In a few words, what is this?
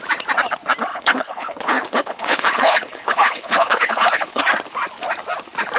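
duck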